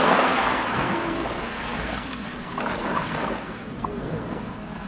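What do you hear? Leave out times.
A boat's engine running with a steady hum while water rushes and splashes along the hull, swelling louder a few times.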